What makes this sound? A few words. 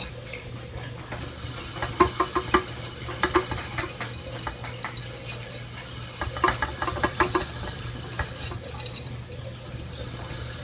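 hamster wheel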